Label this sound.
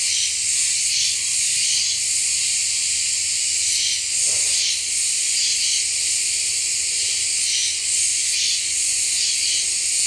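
insects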